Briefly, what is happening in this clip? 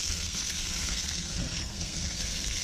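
Olive oil, fresh garlic and shallots sizzling steadily in a hot stainless steel frying pan as seasoned fish fillets are laid in on top.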